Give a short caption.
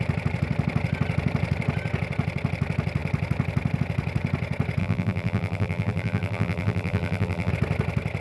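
Vintage Johnson Iron Horse single-cylinder, air-cooled engine running steadily while its carburettor is adjusted by hand.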